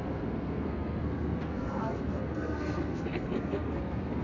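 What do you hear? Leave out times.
Airliner cabin noise.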